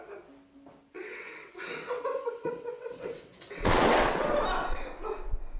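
Wordless vocal sounds from a voice, then, about three and a half seconds in, a very loud cry that lasts over a second and is loud enough to distort.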